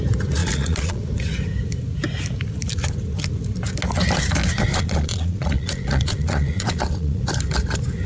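Handling noises inside the humidifier housing: a sharp click about a second in, then a run of small clicks and scrapes from about four seconds on, over a steady low rumble.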